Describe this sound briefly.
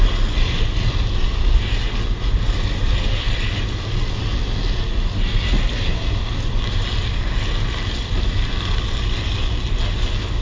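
Garden hose spray nozzle hissing steadily as water rinses a freshly scaled fish and the plastic cooler lid under it.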